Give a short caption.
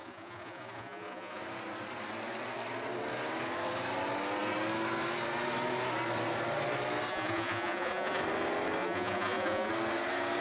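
MotoGP racing motorcycle engines at race pace, the Aprilia RS-GP's big-bang V4 among them. The pitch climbs through the gears and drops on downshifts again and again as bikes pass.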